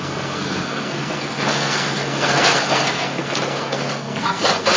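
Inside a moving New York City subway car: a steady low hum and rumble that grows louder about two seconds in, with a few sharp clacks near the end.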